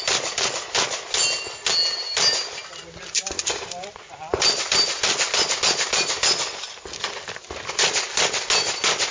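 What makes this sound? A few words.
handgun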